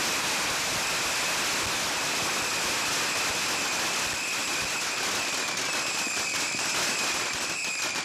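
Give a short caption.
A beehive rocket fortress firing: masses of bottle rockets go off together in a dense, continuous hiss and crackle.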